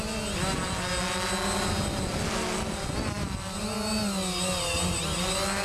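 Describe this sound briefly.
DJI Phantom quadcopter's four electric motors and propellers buzzing in flight, heard from the camera mounted on the drone. A steady low hum runs under a whine whose pitch rises and falls again and again as the motors speed up and slow down while the drone manoeuvres.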